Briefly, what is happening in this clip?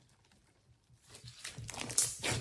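Hands kneading, pressing and stretching a large lump of thick, glossy mixed slime, making wet, sticky clicks and small pops in irregular runs.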